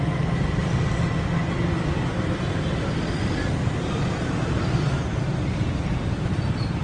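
Steady road traffic at a signal: cars, motorcycles and auto-rickshaws idling and moving, a constant low engine hum.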